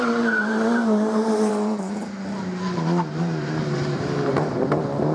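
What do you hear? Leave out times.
Peugeot 106 rally car's engine revving hard and dropping again and again as it is driven through the tight course, rising with each acceleration and falling at each lift or gear change. Tyres squeal at times in the turns.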